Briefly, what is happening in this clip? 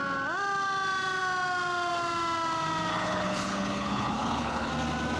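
Fire engine sirens wailing, rising and falling in slow sweeps as the engines respond.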